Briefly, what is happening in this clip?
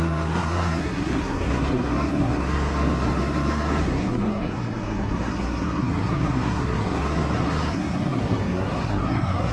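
Yamaha YFZ450R sport quad's single-cylinder four-stroke engine running under hard throttle on a dirt track, its pitch rising and falling again and again as the rider accelerates and backs off.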